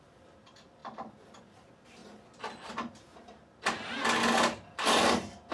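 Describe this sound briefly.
Cordless drill/driver run in three short bursts.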